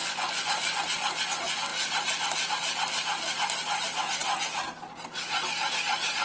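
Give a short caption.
Wire whisk beating fast against the inside of a saucepan, a rapid, continuous run of scraping clicks as an egg is whisked quickly into melted butter and sugar so that it does not scramble.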